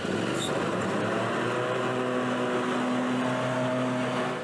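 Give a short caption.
Scag zero-turn riding mower's engine running.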